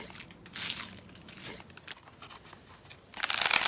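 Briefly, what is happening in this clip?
Slime being squeezed, poked and stretched by hand: sticky crackling and squelching in irregular bouts.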